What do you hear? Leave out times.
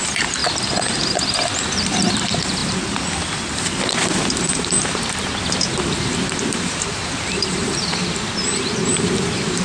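Scattered small clicks, taps and rustles of tins, jar lids and utensils being handled during camp food preparation, over a steady low outdoor background, with a few faint bird chirps.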